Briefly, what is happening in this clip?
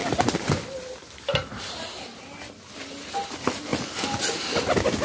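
A crowd of domestic pigeons cooing, with wings flapping and many short clicks and scuffles on a concrete floor.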